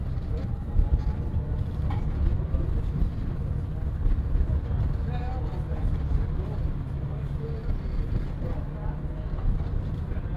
Tram ride, Beograd, Serbia - (332) Shaky tram with surreal announcements
Binaural recording of a really shaky tram ride with unreal speaker announcements
Recorded with Soundman OKM + Iphone7 (with zoom adapter).